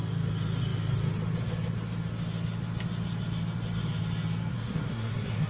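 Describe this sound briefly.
Engine of a Kubota rice combine harvester running steadily as the machine drives on its crawler tracks, a constant low hum that grows slightly louder.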